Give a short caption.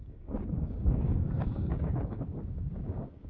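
Strong wind buffeting the microphone in loud, rough gusts, mixed with surf breaking on rocks.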